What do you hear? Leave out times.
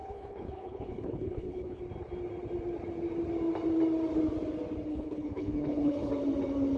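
Transperth A-series electric train pulling into the station past the microphone: its motor whine falls steadily in pitch as it slows, over the rumble of wheels on the rails.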